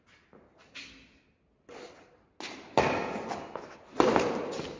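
Badminton rackets hitting a shuttlecock in a rally: a few faint taps, then from about halfway three loud, sharp hits, each ringing on briefly off the walls of the enclosed courtyard.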